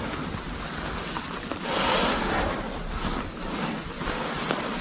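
Footsteps and the rustle of tall weeds brushing against legs and gear while walking through dense undergrowth, swelling about two seconds in.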